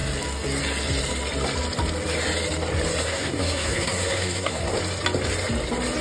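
A ladle stirring a thick masala gravy sizzling in hot oil in a pot, with a steady frying hiss and small scraping clicks against the pot.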